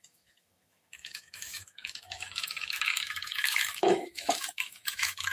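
Wet ground coconut pulp squelching as it is squeezed by hand in a steel mesh strainer, with coconut milk dripping through into the bowl below. The sound starts faint about a second in and builds, with a louder squelch about four seconds in.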